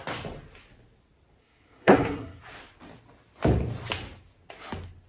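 Heavy thuds of knee-high rubber boots landing on a wooden parquet floor during boxing footwork, two loud ones about two seconds in and just under four seconds in, with softer knocks and scuffs between.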